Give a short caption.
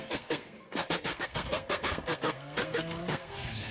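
Power tools on hardwood: a drill driving screws in quick bursts of clicking.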